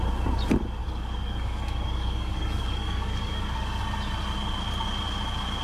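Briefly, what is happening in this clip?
2012 Mitsubishi Montero Sport running at a steady idle with a low hum and a thin high whine over it.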